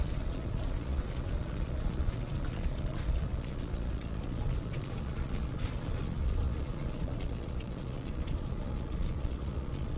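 Light rain falling, with scattered drops ticking close by, over a steady low hum.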